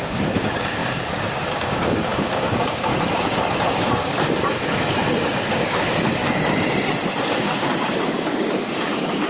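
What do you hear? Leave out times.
LNER A4 Pacific steam locomotive No. 60009 Union of South Africa passing with its train of coaches, the wheels clickety-clacking over the rail joints, loud and continuous.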